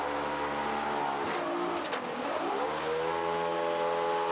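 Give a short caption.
Riverboat engine running under way, its pitch rising and falling several times as the throttle is worked, over a steady rush of water and wind.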